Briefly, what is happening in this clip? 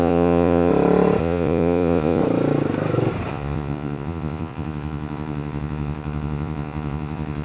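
Honda 300EX ATV's single-cylinder four-stroke engine with an FMF exhaust, idling.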